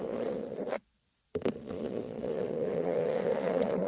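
Fingernails scratching steadily over the bowl of an upturned pink stemmed cup, close to the microphone. The scratching stops for about half a second, about a second in, then starts again.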